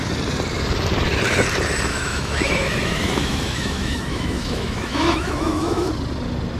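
Electric motor and drivetrain of an RC monster truck whining as it runs on sand, the pitch rising and falling as the throttle is worked, twice in quick swells, over a steady rumble of wind on the microphone.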